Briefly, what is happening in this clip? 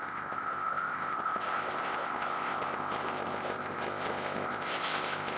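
Honda VFR800 VTEC's V4 engine running as the motorcycle rides along, heard from a bike-mounted camera as a steady drone with a high hum.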